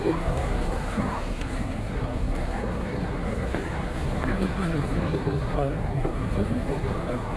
Travelers to and from the Station hall, Messages broadcast station, Binaural recordings, Zoom H4n+ Soundman OKM II